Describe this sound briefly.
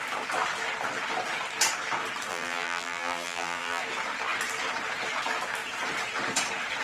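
Flour-dredged talakitok (trevally) pieces deep-frying in a wok of hot oil: a steady sizzle with scattered pops and crackles.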